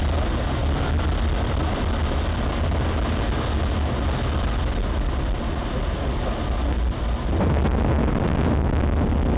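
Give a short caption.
Loud, steady in-flight cockpit noise of a Eurostar microlight: rushing airflow and wind on the microphone over a low rumble.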